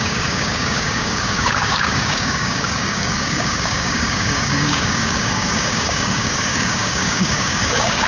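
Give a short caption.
Hands sloshing and splashing in shallow muddy water while groping for fish, with a handful of short splashes scattered over a steady background hiss.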